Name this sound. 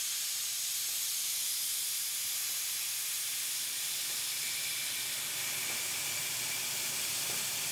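coolant spray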